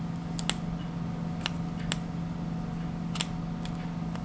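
Screwdriver turning the small screw on a metal laser chain aligner's battery cover: a few faint, irregular clicks of the tip and screw against the housing, over a low steady hum.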